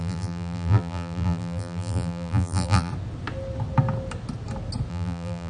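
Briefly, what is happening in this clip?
Light, irregular clicks and taps of metal tweezers and a soldering iron tip on a circuit board while a small EEPROM chip is desoldered, over a faint steady hum.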